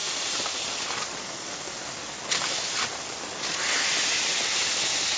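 Burger patties and onions sizzling on a hot plancha: a steady hiss that gets louder about three and a half seconds in, with a couple of faint clicks near the middle.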